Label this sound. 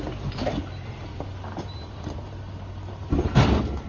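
truck engine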